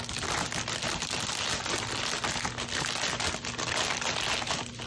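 Clear plastic bag crinkling as packets of diamond painting drills are pushed back into it by hand: a continuous run of crinkles and rustles.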